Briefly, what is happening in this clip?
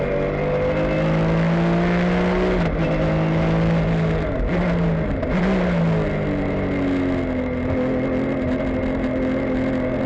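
2003 Porsche 996 GT3 Cup's flat-six engine at racing speed, heard from inside the cockpit. The engine note climbs and drops back at each upshift.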